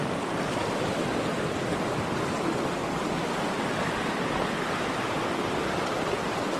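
Shallow rocky stream rushing over stones close by, a steady, even rush of water.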